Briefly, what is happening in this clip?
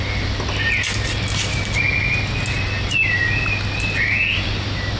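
Kitchen knife and utensils clicking and knocking on a countertop and plate while garlic is peeled and trimmed.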